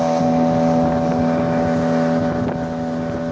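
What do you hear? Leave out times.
Outboard motor running steadily with the boat underway at speed. Wind buffets the microphone.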